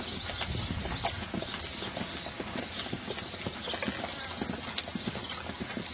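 Hoofbeats of a ridden horse moving around a dirt arena, an irregular run of several dull footfalls a second.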